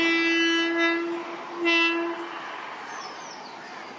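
Horn of an approaching Indian Railways electric locomotive: one long, loud, steady blast, then a second shorter blast about two seconds in.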